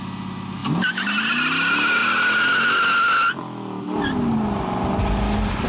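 A 1999 Pontiac Trans Am's V8 revs hard while its rear tires squeal loudly for about two seconds. The sound cuts off abruptly, and the engine is then heard revving with its pitch falling and rising, ending in a deep, heavy rumble.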